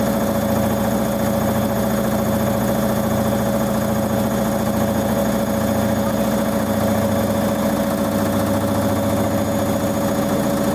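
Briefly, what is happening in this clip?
Hoover Logic washing machine spinning steadily at about 800 rpm.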